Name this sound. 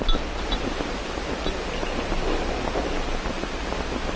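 glass jar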